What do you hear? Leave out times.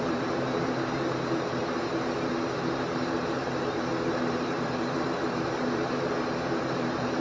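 ATR 42-500's turboprop engines and propellers droning steadily, heard from inside the cockpit, a constant hum with several steady tones over engine noise.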